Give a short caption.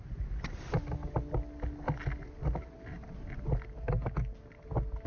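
Underwater sound picked up through an action camera's housing: a low rumble of moving water with many scattered clicks and knocks and a few faint brief hums.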